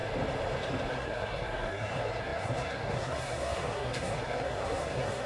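Passenger train running at speed: a steady rumble of the coach's wheels on the rails.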